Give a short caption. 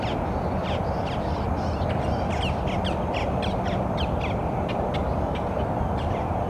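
Crows calling outdoors.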